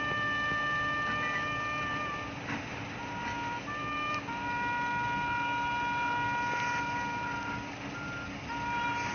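Trumpet sounding a slow military funeral bugle call: a few long held notes, with shorter notes between them where the pitch changes.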